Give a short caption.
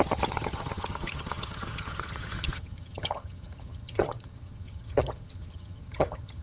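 A can of cola is cracked open.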